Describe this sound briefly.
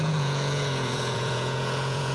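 John Deere farm tractor's diesel engine running at full throttle under heavy load while pulling a weight-transfer sled. Its pitch sags slowly as the sled bears down.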